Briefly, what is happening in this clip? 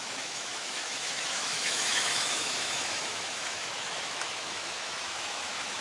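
00 gauge model trains running on the layout.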